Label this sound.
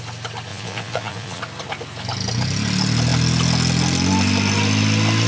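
straw rustling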